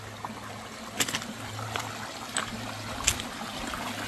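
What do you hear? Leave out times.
Water trickling steadily, with scattered light clicks and knocks.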